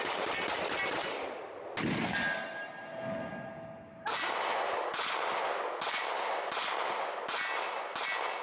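Gunfire: a rapid string of overlapping 9mm pistol shots, then a single heavier Mosin-Nagant 7.62x54R rifle shot followed by a metallic ringing for about two seconds. Then six evenly spaced Glock 26 pistol shots, about three-quarters of a second apart, stopping abruptly near the end.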